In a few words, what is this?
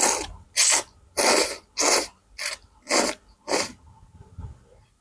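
noodle slurping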